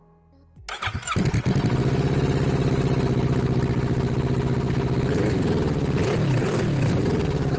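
2018 Kawasaki Z650's parallel-twin engine breathing through an Ixil aftermarket exhaust: the starter cranks briefly about half a second in, the engine catches, then settles into a loud, steady idle.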